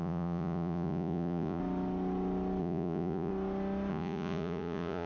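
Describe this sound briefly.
Turbocharged 2JZ straight-six of a 1995 Toyota Soarer driving under load.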